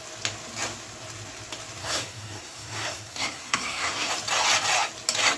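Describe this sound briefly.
A spatula stirring and scraping through thick simmering kheer of grated potato and apple in milk in a non-stick frying pan.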